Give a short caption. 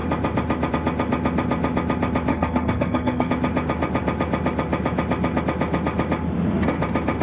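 Excavator-mounted hydraulic rock breaker hammering rock in a rapid, even rhythm, over the steady running of the Tata Hitachi excavator's engine. The hammering pauses briefly a few times.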